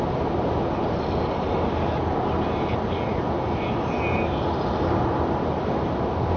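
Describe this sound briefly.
Steady road and engine noise inside the cabin of a moving car.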